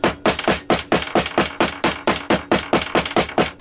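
A hammer pounding Delft clay (fine casting sand) into a casting block, packing it tight to take a mould. The strikes are quick and sharp at an even pace, about five a second.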